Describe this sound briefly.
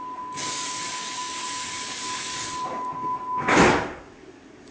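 Hamburg U-Bahn train's doors closing.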